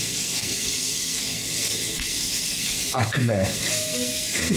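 Steady sizzle of food frying in hot lard, with a single sharp click about two seconds in.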